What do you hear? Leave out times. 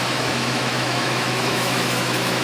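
Vintage Otis traction elevator car in motion, a steady low hum inside the car.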